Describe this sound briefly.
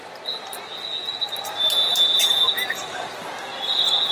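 Ambience of a busy wrestling arena: background chatter, scattered knocks and thuds, and a high steady tone that comes and goes several times.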